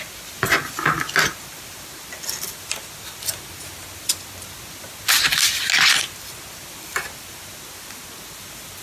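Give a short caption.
Wooden clothespins being pinched open and clipped onto a wire wreath frame: scattered clicks and short rattling bursts of wood and spring against wire, several loud clusters among quieter single clicks.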